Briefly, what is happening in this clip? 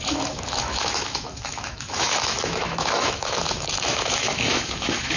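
Crinkling and tearing of a thin plastic wrapper being peeled off a stack of Pokémon trading cards, in irregular spells with sharp crackles.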